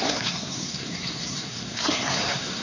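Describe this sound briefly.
Shallow water splashing and sloshing in irregular bursts as people wade through floodwater and sweep woven bamboo scoop baskets through it to catch fish.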